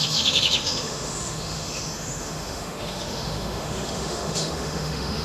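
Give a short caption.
Small songbirds chirping and trilling with short, quick repeated notes.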